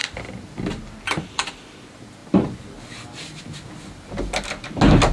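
A few footsteps and the handling of a room door, ending with the door being shut with a sharp knock about five seconds in.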